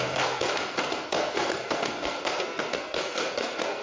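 A group of daf frame drums struck by hand together in a fast, driving rhythm of sharp beats, a drum-only passage of a duff muttu performance.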